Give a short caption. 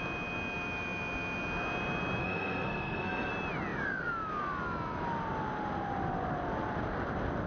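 The Bixler 2's electric pusher motor and propeller whine steadily at a high pitch over rushing air.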